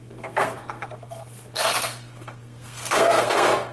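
Empty plastic housing of a phone-system unit being handled and cleared off a wooden tabletop. There is a sharp knock about half a second in, then two longer clattering bursts about two and three seconds in.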